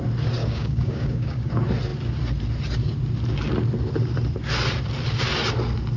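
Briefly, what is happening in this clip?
Foam-soaked sponge squeezed and worked by hands in rubber gloves in a sink of sudsy water, rinsing out Comet cleanser: wet squelching and sloshing.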